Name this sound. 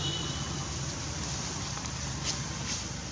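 vehicle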